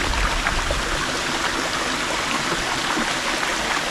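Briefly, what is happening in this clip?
Shallow stream trickling over rock slabs and stones, a steady rush of running water.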